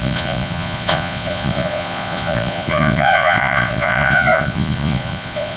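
A rooster crowing once, starting about two and a half seconds in and lasting a little under two seconds.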